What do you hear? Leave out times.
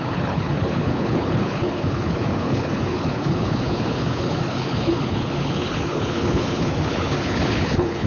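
A Tokyu デヤ electric inspection train passing close by: loud wheel noise with rapid clacking over the rail joints.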